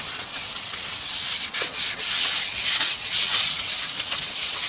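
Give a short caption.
Hand wet-sanding of grey primer on a VW Golf Mk5's front wing with 600-grit paper on a sanding block and a little water.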